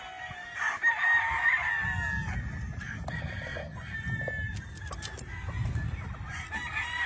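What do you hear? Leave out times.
Gamefowl roosters crowing over and over in several bouts from pen to pen, with chickens clucking in between.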